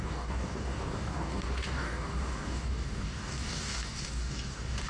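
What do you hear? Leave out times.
Steady low rumble of wind buffeting the microphone.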